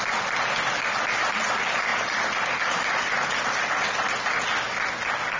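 Audience applauding, a room full of people clapping steadily, tapering off near the end.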